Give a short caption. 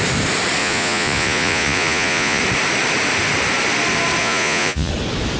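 Heavy rain pouring down, a loud steady hiss of downpour.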